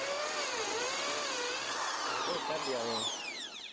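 A Reaim 500 W corded hammer drill is running in hammer mode, boring into a masonry wall with a masonry bit. Its motor pitch dips and recovers under load. Near the end the trigger is released and the motor winds down with a falling whine.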